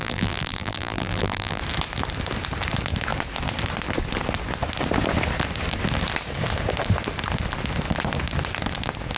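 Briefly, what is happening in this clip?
Wood campfire crackling and popping under steady rain.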